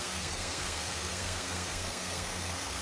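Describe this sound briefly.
Waterfall: a steady rush of falling water, even and unbroken.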